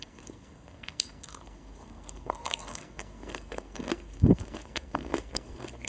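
Close-miked chewing of breaded chicken strips with a crust of crushed chips and cereal flakes: many small crisp crunches, with a low thump a little past halfway.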